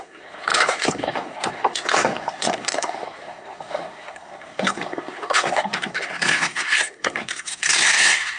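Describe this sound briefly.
Acrylic cutting plates and a metal die clicking and knocking as they are handled and run through a Big Shot die-cutting machine.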